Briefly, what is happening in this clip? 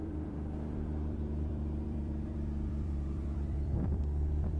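Humber Pig armoured truck's Rolls-Royce B60 straight-six petrol engine running under way, heard from the open top hatch.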